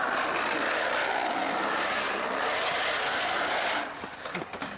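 Skateboard wheels rolling fast over brick paving: a loud, rough rolling noise that starts suddenly and drops in level about four seconds in.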